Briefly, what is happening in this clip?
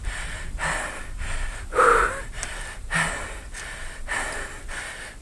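A cyclist breathing hard, working near his limit at walking pace on a very steep road climb.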